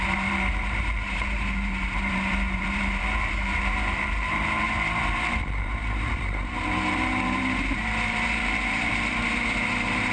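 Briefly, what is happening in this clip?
A race car's engine at high revs, heard onboard. Its pitch climbs steadily and drops back at each gear change, several times, over a constant rush of wind noise.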